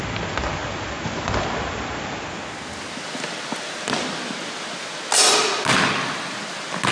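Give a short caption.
A string of separate basketball knocks in a gymnasium: the ball bouncing on the hardwood floor and striking the backboard and rim.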